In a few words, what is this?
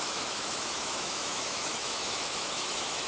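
waterfall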